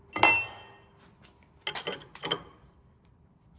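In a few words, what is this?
spanner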